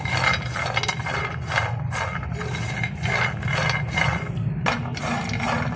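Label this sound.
spatula stirring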